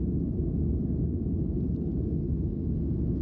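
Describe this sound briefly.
Steady, low-pitched cabin noise of a Boeing 737 in its climb after takeoff: the jet engines and rushing airflow heard inside the cabin.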